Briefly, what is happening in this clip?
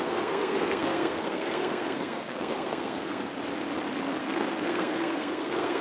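Motorcycle engine running at cruising speed under heavy wind rush.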